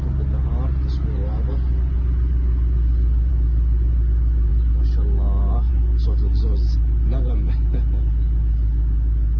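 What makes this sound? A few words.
car engine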